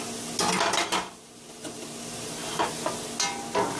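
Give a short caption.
Chopped onion and garlic sizzling in butter in a stainless steel frying pan, with a plastic spoon scraping and knocking against the pan as they are stirred.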